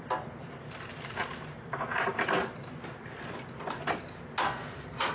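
A few light clicks and knocks of metal being handled as a homemade spring compressor (a piece of angle iron on a threaded rod) is set into the steel drive housing of a Snapper walk-behind mower. The sharpest knock comes about four and a half seconds in.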